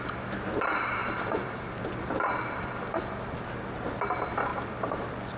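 Scattered light metallic clinks and taps, roughly eight separate knocks over several seconds, from tools and metal parts being handled during engine mount work.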